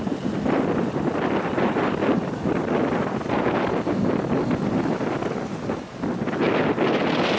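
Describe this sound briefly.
Wind buffeting the camera's microphone: a steady loud rush that swells and drops in irregular gusts.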